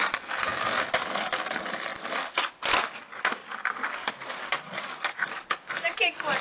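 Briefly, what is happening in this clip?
Skateboard kickflip attempts.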